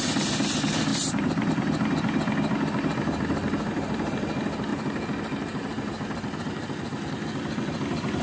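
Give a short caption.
Small twin-cylinder vertical steam engine running steadily.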